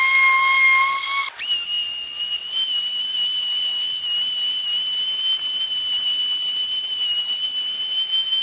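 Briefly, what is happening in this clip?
Makita random orbit sander running on a wood board, a steady motor whine. The pitch jumps at abrupt cuts.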